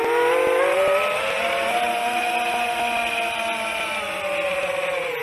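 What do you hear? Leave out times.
Brushless motors and propellers of a 7-inch long-range FPV quadcopter whining in flight under GPS rescue.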